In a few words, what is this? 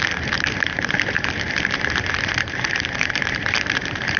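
rain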